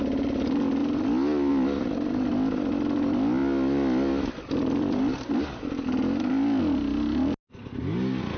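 Single-cylinder dirt bike engine under way on a rough trail, the throttle rolled on and off so the revs swell up and fall back several times. The sound cuts out for an instant about three-quarters of the way through, then picks up again.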